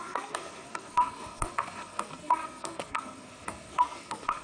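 Table tennis rally on an outdoor concrete table: the ball clicks off the paddles and bounces on the tabletop in a quick back-and-forth, each hit with a short ringing ping.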